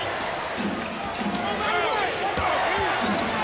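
Basketball being dribbled on a hardwood arena court, with repeated bounces over the steady noise of an arena crowd.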